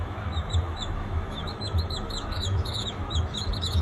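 Baby birds peeping: many short, high peeps in quick succession, getting busier partway through, over a low pulsing hum.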